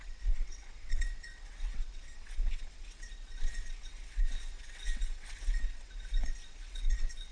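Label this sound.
footsteps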